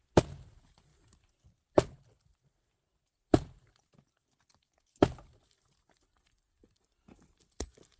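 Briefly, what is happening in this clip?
An axe chopping into a dry, dead tree stump, with the wood cracking as it splinters.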